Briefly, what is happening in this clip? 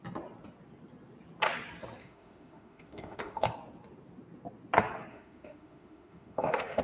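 Small shape blocks being set down and shifted on a tabletop.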